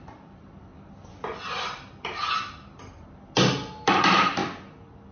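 Kitchenware being handled on a counter: a wooden cutting board and dishes knocked and set down in a run of clatters, the loudest about three seconds in, one leaving a brief ringing tone.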